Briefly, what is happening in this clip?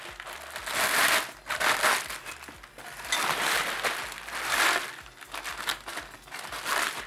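Plastic packaging wrap crinkling and rustling in irregular bursts as a scooter deck is pulled out of it.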